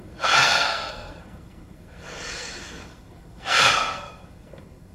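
A man taking slow, deep breaths for a doctor's stethoscope check. Two louder breaths with sudden starts come about half a second and about four seconds in, with a softer, longer breath between them.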